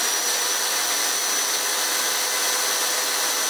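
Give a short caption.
Corded electric drill in a bench drill stand, running with a 1 mm bit to bore holes in a small plastic keypad part.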